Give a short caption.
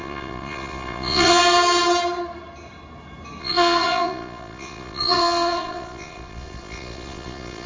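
Caltrain commuter train sounding its horn in three blasts.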